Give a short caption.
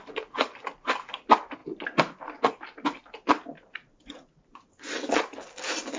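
Close-miked eating: Vietnamese spring roll and spicy rice noodles chewed wetly with many small mouth clicks, broken by several loud slurps.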